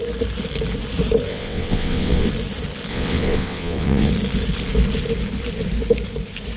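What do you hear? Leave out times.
Mountain bike rolling along a leaf-covered dirt trail: a steady low rumble of the tyres and wind on the camera, broken by sharp knocks and rattles as the bike hits bumps.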